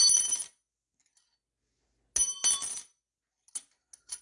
Sound effects > Objects / House appliances
METLImpt-Samsung Galaxy Smartphone, CU Wrench, Drop, On Tile Nicholas Judy TDC
Wrench drops on tile.
wrench, drop, tile, foley, Phone-recording